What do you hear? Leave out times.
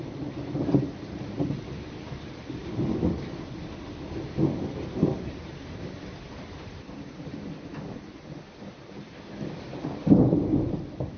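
Thunderstorm downpour: a steady hiss of rain with several short rumbles of thunder.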